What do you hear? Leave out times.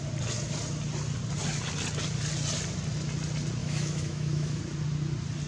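A steady low hum of a running engine.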